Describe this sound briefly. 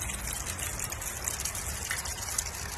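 Water running steadily out of an RV water heater's open drain as the tank is emptied for winterizing.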